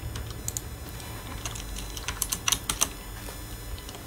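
Keystrokes on a computer keyboard: a scatter of light clicks, more of them in the second half, over a faint steady low hum.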